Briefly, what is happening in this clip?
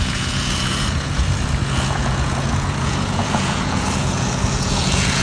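Homemade gas-powered RC car's small engine running as the car drives laps.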